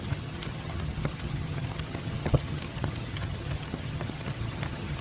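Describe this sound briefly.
Surface noise of a worn 1931 optical film soundtrack: steady hiss and a faint low hum, with scattered clicks and pops.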